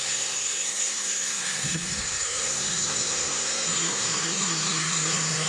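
Angle grinder with a wire wheel starting up, its whine rising quickly in pitch, then running steadily at full speed while it is used to brush limescale off an electric water heater element.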